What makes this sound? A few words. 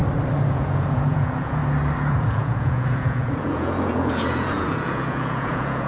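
outboard motor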